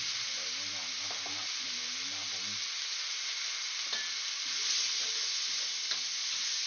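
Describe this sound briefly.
A metal spatula taps and scrapes garlic frying gently in a wok.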